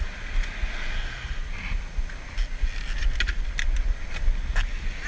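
Wind rumbling on the camera's microphone while a 1990 Peugeot Hurricane mountain bike is handled and lifted off a car's rear bike rack, with a few sharp metallic clicks and rattles about two and a half to four and a half seconds in. A bird starts a chattering call near the end.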